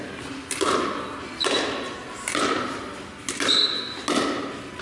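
Pickleball rally: a hollow plastic ball struck back and forth by paddles, with sharp hollow pocks about once a second, two in quick succession near half a second in. Each hit rings briefly and echoes off the hard walls of a large gym.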